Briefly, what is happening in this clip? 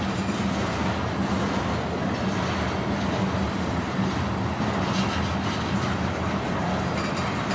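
Freight train cars rolling past.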